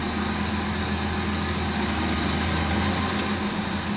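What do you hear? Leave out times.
Heavy diesel engines of construction machinery (an excavator and trucks) running.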